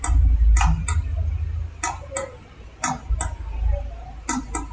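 Computer mouse buttons clicking in quick pairs, press and release, about once a second, over a steady low rumble.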